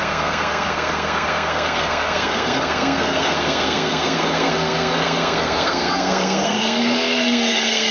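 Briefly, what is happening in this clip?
A pulling tractor's diesel engine holds steady.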